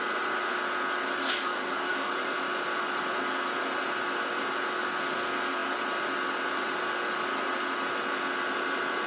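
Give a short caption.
Milling machine running steadily with a 5 mm drill bit in its chuck, drilling down into a steel bar.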